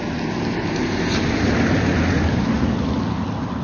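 Wind buffeting the microphone outdoors: a low rushing rumble that swells toward the middle and eases near the end.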